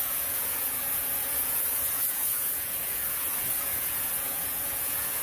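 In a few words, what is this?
paint sprayer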